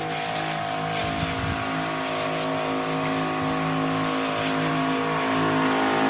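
Electric pump of a battery backpack sprayer humming steadily as it sprays, slowly getting louder.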